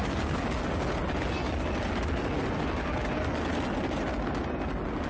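Space Shuttle launch heard from the ground: the rocket exhaust of the solid rocket boosters and main engines gives a steady, deep rumble with a ragged crackle in it as the vehicle climbs.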